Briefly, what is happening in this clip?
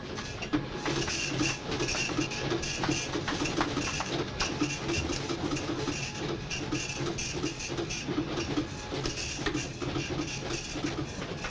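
Office machines clattering: rapid irregular mechanical ticking and chattering, like printers and terminal keyboards at work, over a faint steady hum.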